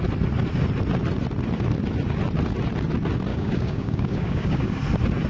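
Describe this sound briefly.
Wind rumbling on the microphone over the noise of a car driving along a road, a steady low rush with no break.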